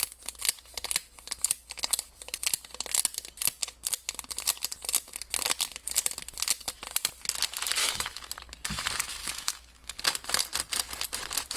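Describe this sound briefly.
Close-up handling of plastic food boxes and packaging: crinkling and rustling plastic, many light taps and clicks of lids and containers, with a couple of longer stretches of dense rustling.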